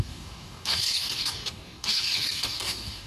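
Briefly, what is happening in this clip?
KTM Duke 200's single-cylinder engine idling with a steady low hum.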